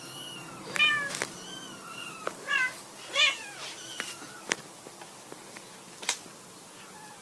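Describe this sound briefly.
Young kittens mewing: many short, high-pitched mews, one after another, with a few sharp clicks between them.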